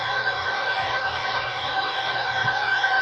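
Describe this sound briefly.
HO-scale model locomotives running on a DCC layout: a steady high electric motor whine over an even rushing noise, swelling and fading slightly.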